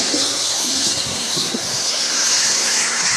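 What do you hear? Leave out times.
Muddy floodwater rushing down a street as a loud, steady torrent, churning where it piles up against a utility pole.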